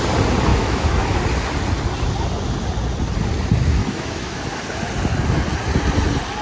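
Small waves washing onto a sandy beach, a steady rushing hiss, with wind buffeting the microphone in uneven low gusts.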